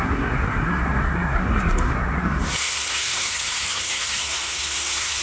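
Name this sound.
frying fish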